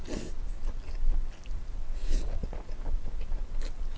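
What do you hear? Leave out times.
Cold naengmyeon noodles being slurped and chewed close to a microphone, with meat chewed in between; several sharp, hissing slurps come at irregular intervals.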